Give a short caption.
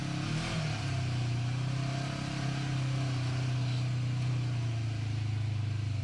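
Polaris RZR 4 900 side-by-side's twin-cylinder engine running steadily on the throttle while driving a dirt trail, heard from the cab.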